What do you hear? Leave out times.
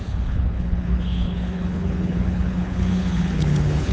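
Low, steady rumble and hum of road traffic carrying through a concrete culvert.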